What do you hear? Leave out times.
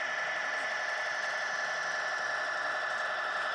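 Electric drive motor and gearbox of a radio-controlled scale model 6x6 truck, whining steadily as it creeps slowly along.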